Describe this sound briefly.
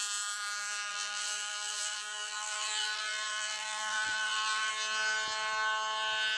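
HPI Baja 1/5-scale RC car's small two-stroke petrol engine running at high, steady revs.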